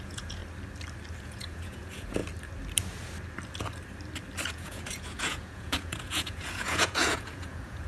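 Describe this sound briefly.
Close-miked chewing of raw sliced fish (hoe): soft, wet crunching and mouth clicks that come in scattered clusters, over a faint steady low hum.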